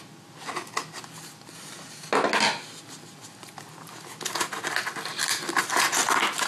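Hands prying open a cardboard shipping box: scattered scrapes, a short loud tear of cardboard about two seconds in, then a couple of seconds of dense rustling and crinkling of cardboard and packing, ending in a sharp snap.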